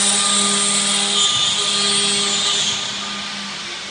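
CNC router spindle running with a steady whine while it mills aluminium, with a high hiss from the cut. About two and a half seconds in it turns fainter and the hiss fades.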